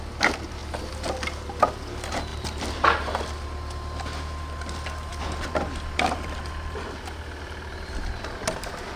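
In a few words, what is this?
firewood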